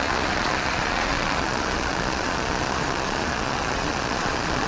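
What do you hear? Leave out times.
Steady, unbroken rush of running water from the river and waterfall below the path.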